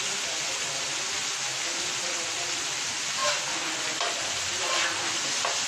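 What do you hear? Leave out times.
Boneless chicken pieces sizzling in oil on a hot tawa griddle, with a spatula scraping and knocking against the tawa as the pieces are stirred.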